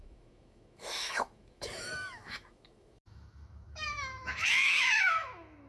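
A domestic cat gives a short snort and then a brief chirping meow. About three and a half seconds in, a cat lets out a loud, long yowl with a hissing edge, its pitch sliding down as it ends.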